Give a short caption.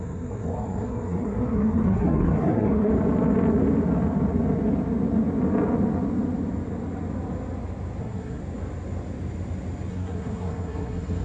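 Jet engines of a three-ship formation of fighter jets flying overhead, a continuous rumble.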